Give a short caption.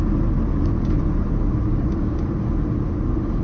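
Car driving on city streets.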